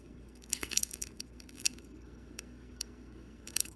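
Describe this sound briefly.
Clear plastic sleeves around metal seed-storage plates crinkling as the plates are handled and lifted out of their box, in three bursts of rustling with a few light clicks between them.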